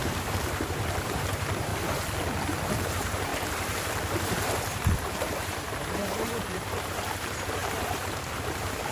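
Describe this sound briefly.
Heavy monsoon rain falling steadily on a flooded road, an even, constant hiss.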